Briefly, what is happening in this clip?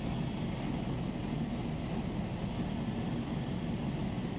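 Steady, unchanging drone of an aircraft in flight, strongest in its low hum.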